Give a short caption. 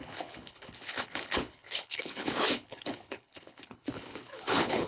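Packing tape being ripped and peeled off a cardboard shipping box, with the cardboard rustling and crinkling in repeated short rips.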